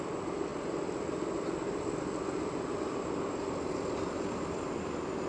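Alsthom diesel locomotive running steadily as it shoves a train of coaches slowly uphill toward the listener, a continuous even drone with a steady hum.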